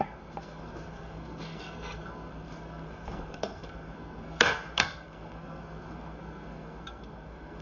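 Kitchen handling sounds: a wooden spoon knocking against a ceramic serving bowl, then a plastic food container and its lid being handled, with two sharp clicks about half a second apart midway, the loudest sounds. A steady low hum runs underneath.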